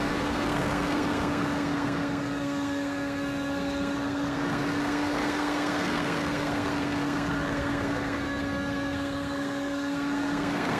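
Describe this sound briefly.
Onboard camera on an electric RC foam jet.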